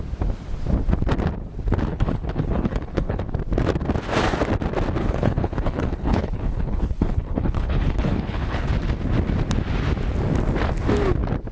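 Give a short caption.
Strong, gusting wind buffeting the camera microphone: a loud, continuous rush, heaviest at the low end, that swells and eases with each gust.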